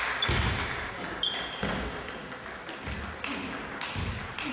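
Table tennis balls being hit and bouncing on the tables, irregular sharp clicks and short pings echoing in a large hall, with several dull thuds among them.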